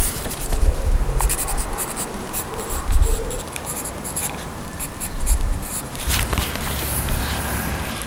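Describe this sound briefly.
Pencil scratching across notebook paper as words are written by hand, with a few soft low bumps from handling the notebook.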